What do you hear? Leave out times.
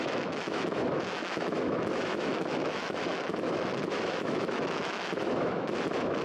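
Aerial fireworks.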